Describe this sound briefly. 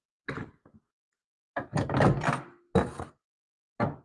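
A run of short, separate knocks and clatters: a metal spoon against a ceramic mug.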